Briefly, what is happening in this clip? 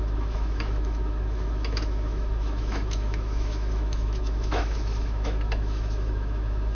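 A steady machine hum with a deep low drone runs throughout.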